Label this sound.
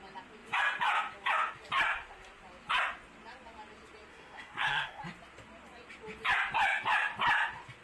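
dog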